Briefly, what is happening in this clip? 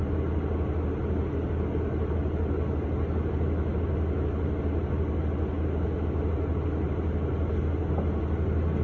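2009 Orion VII Next Generation hybrid bus, with a Cummins ISB 6.7 diesel and BAE HybriDrive system, running steadily with a constant low drone.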